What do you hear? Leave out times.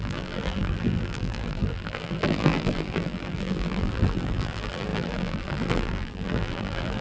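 Commencal Meta AM mountain bike descending a dirt singletrack: tyres rolling and crunching over dry fallen leaves, with a few knocks from bumps along the way. Wind rushes over the action-camera microphone.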